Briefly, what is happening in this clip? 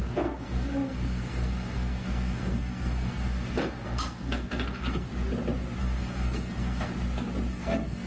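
Komatsu PC130F excavator's diesel engine running under load with a low, pulsing throb as the machine tracks up steel ramps onto a truck bed. Its steel tracks clank sharply against the ramps a handful of times.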